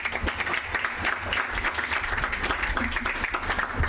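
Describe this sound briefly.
Audience applauding: many hand claps in a steady run.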